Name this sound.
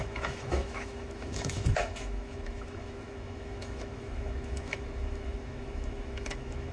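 instrument cluster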